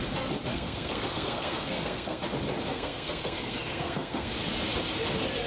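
Steady running noise of a local electric train heard from inside the car: wheels rumbling along the track, with a few clacks over rail joints.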